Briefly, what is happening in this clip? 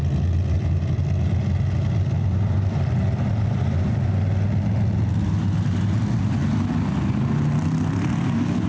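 A field of Bomber-class dirt-track race cars running around the oval together: several engines at once, their pitch rising and falling as they accelerate down the straights and lift for the turns.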